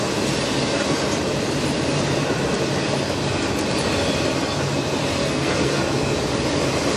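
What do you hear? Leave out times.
Double-stack intermodal well cars rolling past, a steady rumble of steel wheels on rail with light clicking from the trucks.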